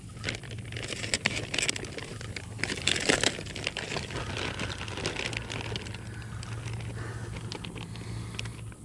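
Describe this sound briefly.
Thin clear plastic fish bag crinkling as it is handled in the water, with grass rustling.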